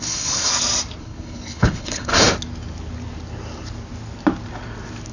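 Aerosol spray can with a straw hissing in a burst of just under a second, then a shorter squirt about two seconds in, with a couple of light clicks of parts being handled.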